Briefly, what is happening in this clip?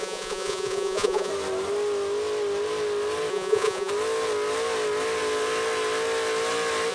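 Pro street four-wheel-drive pickup truck's engine at full throttle pulling a weight-transfer sled.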